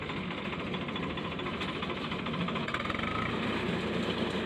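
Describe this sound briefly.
Swaraj tractor's diesel engine running steadily as the machine cuts through a standing sorghum crop.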